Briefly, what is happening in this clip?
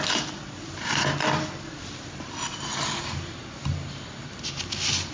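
Chef's knife cutting kozhumichai citrons into wedges on a wooden cutting board: irregular strokes through the thick rind, each a short rasp, some ending in a sharp knock of the blade on the board.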